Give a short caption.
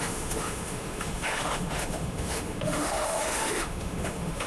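Wooden spoon stirring and scraping a thick tomato and onion mixture around a pot, faint rasping strokes at an uneven pace.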